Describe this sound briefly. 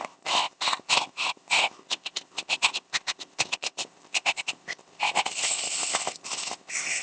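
A felt-tip pen scratching on paper while drawing: many short quick strokes.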